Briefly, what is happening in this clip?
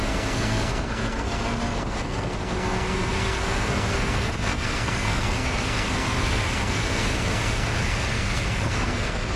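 Spec Miata race car's four-cylinder engine running hard on track, heard from inside the car over loud wind and road noise.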